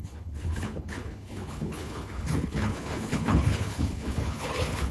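A cat shifting and climbing inside a cardboard box: scraping and rustling on the cardboard, with soft bumps and thumps in the middle as it pulls itself up to the rim.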